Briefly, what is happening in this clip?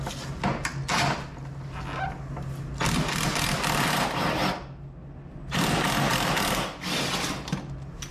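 Cordless impact driver hammering in bursts as it backs out a snowmobile's rear skid mounting bolts.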